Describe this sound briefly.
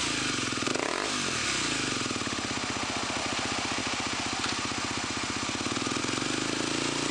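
Kawasaki D-Tracker's single-cylinder four-stroke engine running through an aftermarket exhaust.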